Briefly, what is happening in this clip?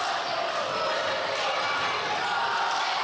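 Basketball being dribbled on a gym's hardwood floor, with steady crowd chatter and shouts from players and spectators.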